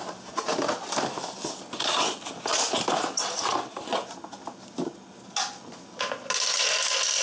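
A cardboard box and a hard plastic slow-feeder bowl being handled, giving scattered clicks, knocks and crinkles. About six seconds in, dry dog kibble is poured from a plastic tub into the plastic maze bowl as a dense rattle lasting nearly two seconds.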